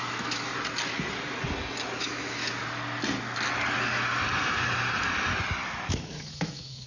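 1987 Filtex TS-300-L central vacuum drawing air through a basic hose and floor tool on carpet: a steady rush of suction over a low motor hum. Near the end the suction cuts out, typical of its worn, touchy wall-inlet valve losing contact, followed by a sharp knock and a couple of clicks.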